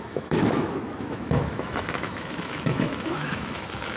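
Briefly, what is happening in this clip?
Aerial fireworks bursting: sharp bangs at irregular intervals, often two or three in quick succession.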